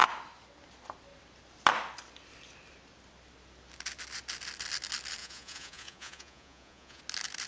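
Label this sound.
cuttlebone scraping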